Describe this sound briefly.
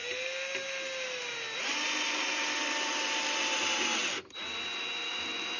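Cordless drill/driver driving #8 × 2-inch Torx-head screws through a 3D-printed plastic tool rack into a wooden bench.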